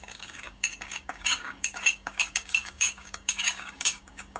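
Metal teaspoon stirring a dry spice mix in a small glass jar: irregular clinks and scrapes of the spoon against the glass, about two or three a second.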